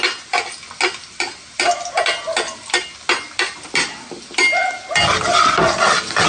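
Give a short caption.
Metal spatula stirring and scraping chopped garlic around a metal wok on a gas burner, with rapid clicks and taps against the pan. Garlic sizzling in hot oil.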